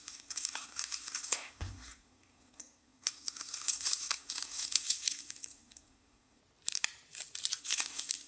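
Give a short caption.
Crinkling and rustling of a small packaged instant-noodle seasoning sachet handled between the fingers: a few rustly bursts with pauses.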